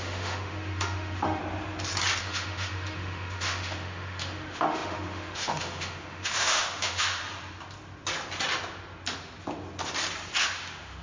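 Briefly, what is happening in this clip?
Steel trowel scraping tile adhesive from a pan and spreading and combing it onto a cement-plastered wall.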